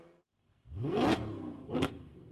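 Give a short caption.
Volkswagen Golf Mk7 R's turbocharged 2.0-litre four-cylinder engine revving and accelerating hard in several joined clips, its pitch climbing and dropping repeatedly.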